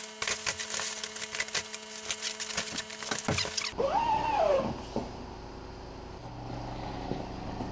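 Rustling fabric and rapid clicks and snaps from a pop-up hunting ground blind being pulled out and unfolded, for about four seconds; it then cuts to quieter handling noise.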